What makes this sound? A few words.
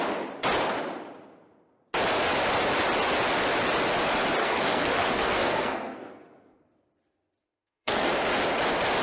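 rifle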